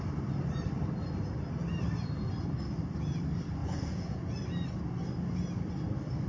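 Monkeys giving short, high-pitched squeaking calls, one every second or so, over a steady low rumble.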